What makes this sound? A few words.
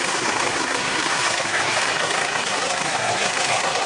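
freight train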